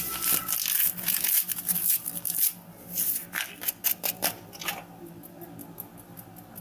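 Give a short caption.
Small mesh sieve being shaken and tapped as baking powder is sifted into the mixing bowl.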